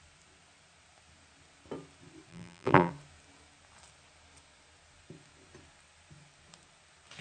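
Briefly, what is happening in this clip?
Kitchen utensils knocking against a metal cooking pot.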